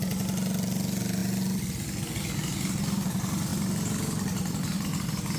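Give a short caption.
Junior dragster engine running steadily at a low, even speed, with no clear revving.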